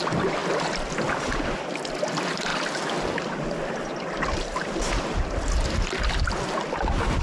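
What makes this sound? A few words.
river water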